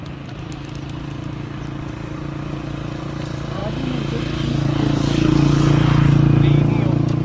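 A motor vehicle passing on the road, its steady engine hum growing louder to a peak about five and a half seconds in and then fading.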